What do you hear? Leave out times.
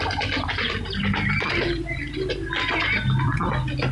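A flock of domestic ducks feeding on grain, their bills dabbling and clicking rapidly against the feeder tray and the dirt in a constant patter, with a few short calls mixed in.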